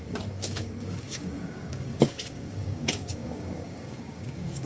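A few scattered light clicks and taps from someone getting up from a table and moving things, the two sharpest about two and three seconds in, over a faint steady low hum.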